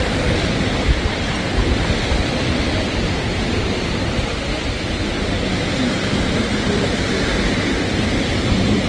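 Wind buffeting the microphone over the steady wash of sea surf on a beach, an even rushing noise with gusty rumbling underneath.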